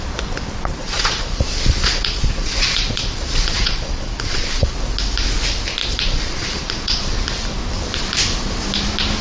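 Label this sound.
clicking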